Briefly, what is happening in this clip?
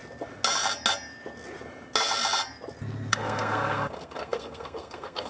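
Ratchet and socket clicking and clanking on rusted exhaust flange bolts as they are worked loose.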